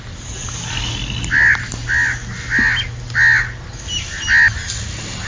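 A crow cawing: a run of about five short caws, evenly spaced about half a second apart, starting about one and a half seconds in.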